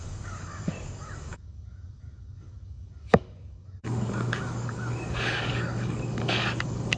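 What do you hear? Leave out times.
Compound bows being shot: five sharp snaps of the string on release, well spaced, over a steady high hum of insects. Short bird calls come in a few times between the shots.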